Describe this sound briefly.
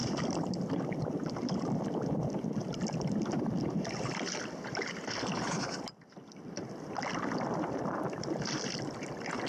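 Wind buffeting the microphone and small waves slapping and splashing against a fishing kayak's hull on choppy sea.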